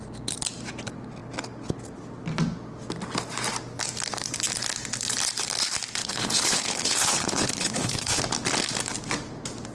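A trading-card pack wrapper being torn open and crinkled by hand. A few light clicks come first, then a long stretch of dense crinkling starts about three and a half seconds in and lasts some six seconds, with a few more crackles near the end.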